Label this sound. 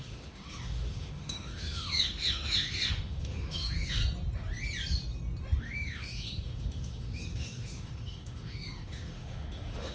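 parakeet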